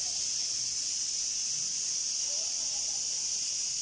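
Steady, high-pitched hiss of rushing air from the blowers of a screen-printing line's drying tunnel.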